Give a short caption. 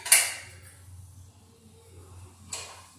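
Several sharp clicks and knocks of hand tools and metal parts being handled at a tractor's steel dash during repair work.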